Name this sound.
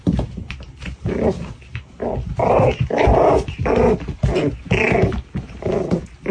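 puppy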